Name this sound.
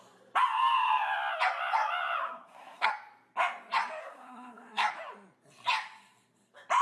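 dog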